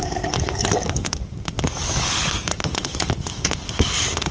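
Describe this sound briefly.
Small twig campfire crackling, with frequent sharp pops and snaps at irregular intervals.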